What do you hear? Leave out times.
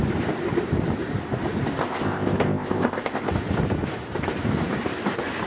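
Passenger express train running at speed on the track, heard from an open coach window: a continuous rumble with wheels clattering over the rails.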